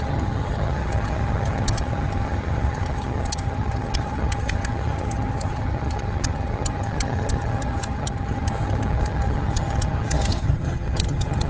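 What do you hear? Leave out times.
Electric kontiki winch running with a steady whine as it winds in the longline, with scattered light clicks and metal jingles from the hooks and trace clips being handled.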